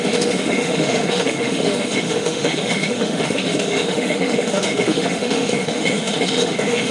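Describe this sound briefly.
Kenmore 587.14132102 dishwasher filling: a steady rush of incoming water in the tub, with a faint steady hum under it.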